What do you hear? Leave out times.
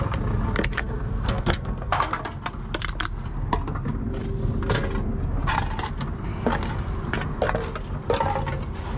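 Aluminium drink cans and plastic bottles clattering as they are fed one after another into a TOMRA reverse vending machine, with many irregular knocks and clinks of containers striking the intake and dropping inside, over a faint steady hum.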